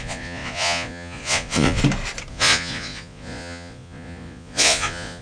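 Wire cutters snipping 16-gauge hook-up wire and being handled, with a few sharp clicks spread out, the loudest near the end.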